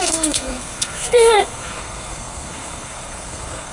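A child's voice making a few short sounds that fall in pitch in the first second and a half, then only faint background noise.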